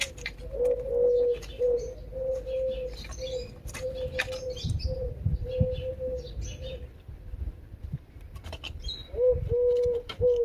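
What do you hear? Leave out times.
A dove cooing.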